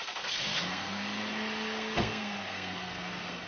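Toyota Camry's engine starting and running: a sudden burst of engine noise that settles into a steady hum, with one sharp click about two seconds in, fading out near the end.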